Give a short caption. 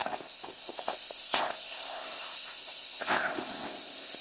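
Irregular knocks and short scrapes of bricklaying hand work.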